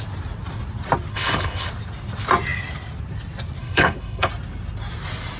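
Teak chair parts knocking together as a stiff joint is worked into place by hand: a few sharp wooden knocks, the loudest about two and a half seconds in, then a quick double knock and one more a second and a half later.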